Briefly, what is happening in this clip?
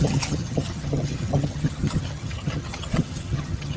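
A goat tearing off and chewing leafy weeds.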